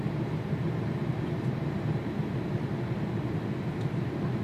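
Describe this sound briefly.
Jet airliner cabin noise in flight.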